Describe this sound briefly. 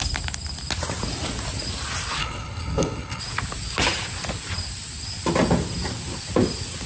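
Wood fire in a fire pit crackling, with scattered sharp pops, over a steady high-pitched insect drone.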